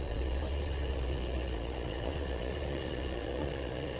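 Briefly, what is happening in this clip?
TCDD DE 24000 diesel-electric locomotive pulling away, its engine growing louder with a rising whine.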